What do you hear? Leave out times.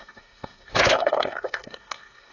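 Steady low rumble of wind and sea around a small open fishing boat at sea, with small knocks. After a sudden cut it turns into the muffled sound of an underwater camera.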